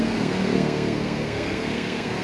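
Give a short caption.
Outdoor city ambience: steady road-traffic noise.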